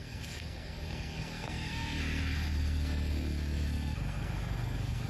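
Low hum of a motor vehicle engine nearby, growing louder about one and a half seconds in.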